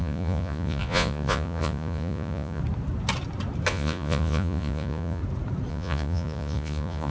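Irregular sharp clicks and light jingling over a low steady rumble: footsteps and a kick scooter's small wheels on a concrete sidewalk.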